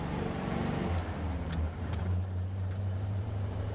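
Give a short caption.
Off-road recovery truck driving, heard from inside the cab: a steady low engine and drivetrain drone with road noise, the engine note rising and falling a few times with the throttle.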